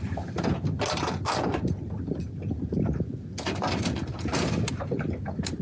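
Fishing reel being cranked as a spinnerbait is retrieved, with scattered rustles and clicks of rod handling and a sharp click near the end, over a low steady rumble.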